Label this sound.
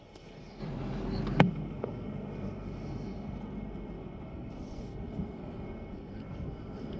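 car door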